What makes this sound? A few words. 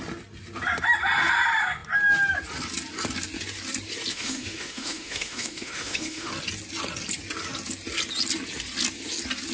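stirring pan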